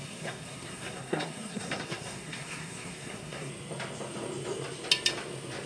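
Steady hiss of steam from a large steamer pot cooking radish-cake batter, with a few sharp metallic clinks as the glass lid is handled, the loudest two close together about five seconds in.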